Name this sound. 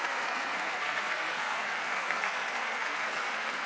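audience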